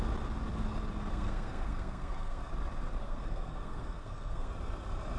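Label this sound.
motorcycle engine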